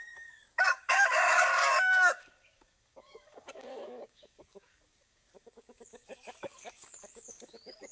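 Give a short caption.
Domestic chickens at a feeder.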